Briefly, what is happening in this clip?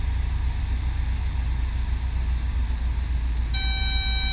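Piper PA-18 Super Cub's piston engine and propeller drone steadily in the cockpit.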